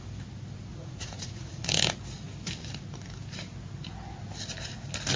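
A sheet of paper rustling faintly as it is folded and creased by hand, in a handful of short rustles, the loudest about one and a half seconds in.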